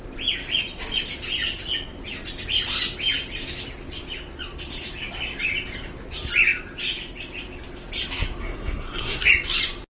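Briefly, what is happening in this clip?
Many small aviary birds chirping and tweeting, a busy, faint scatter of short high calls overlapping one another.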